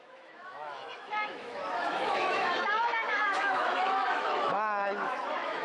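Overlapping chatter of several voices talking at once, growing louder about one and a half seconds in.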